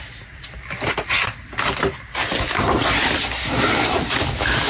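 Pages of a model-kit instruction booklet being turned and smoothed flat: soft paper rustling with a few light crinkles, starting about a second in and growing a little busier after that.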